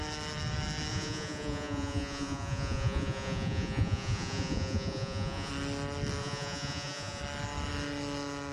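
Converted Homelite 30cc two-stroke gasoline engine, fitted with a bigger Walbro carburetor and a Pitts-style muffler, running in a giant-scale RC Carl Goldberg Giant Tiger flying overhead. Its note falls and rises in pitch several times as the plane passes and manoeuvres.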